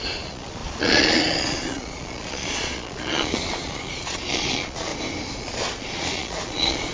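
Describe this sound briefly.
Footsteps shuffling through thick dry fallen leaves, with soft breathing close to the microphone.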